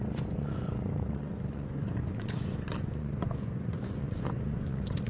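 A bangka outrigger boat's engine running steadily, a low even rumble, with a few faint clicks over it.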